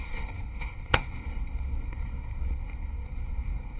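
Light handling noises over a steady low rumble of wind on the microphone, with one sharp click about a second in as the bullet and ruler are handled at the bench.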